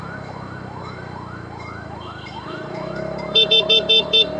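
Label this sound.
ambulance siren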